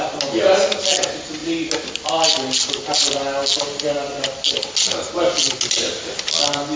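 Hand ratchet clicking in short, uneven runs as connecting-rod cap bolts are run down, with talking going on underneath.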